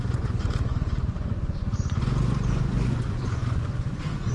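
Motor scooter's small engine running at low speed as the scooter rolls along, a steady low hum.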